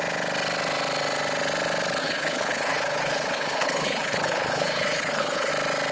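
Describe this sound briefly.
A fishing boat's engine running at a steady speed, a loud, even drone with a pulsing knock.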